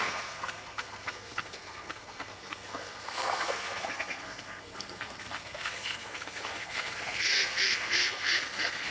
Hundreds of ducks
Five glorious minutes of the sound of ducks! Recorded on the Woodland Lakes holiday park near Thirsk in Yorkshire. Over 100 mallard ducks descend onto a small man-made lake in the midst of the holiday cabins and then proceed to quack loudly and splash about in the water.
It's not mandatory to tell me, I'd just be interested to know.